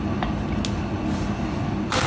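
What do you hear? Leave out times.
Kitchen handling noises as shredded cheese is sprinkled by hand over a sauced pizza base in a pan: a few faint ticks.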